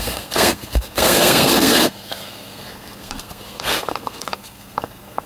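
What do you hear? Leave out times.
Scattered handling noises: several sharp knocks and short scraping, rustling bursts.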